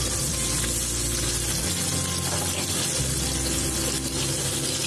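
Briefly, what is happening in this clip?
Sliced onions sizzling steadily in hot mustard oil in a kadai.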